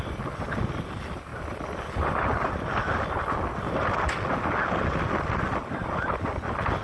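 Wind rumbling on the microphone, with a rushing noise that swells about one and a half seconds in, and a single sharp pop about four seconds in.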